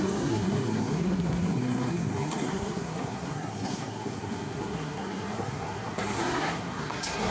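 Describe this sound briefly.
Trams rolling past on street rails: steel wheels on the track.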